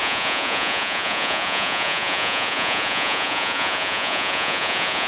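Waterfall cascades and stream rushing over rocks: a steady, even rush of water.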